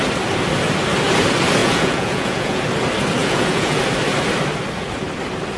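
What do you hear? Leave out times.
Steady rain on a window.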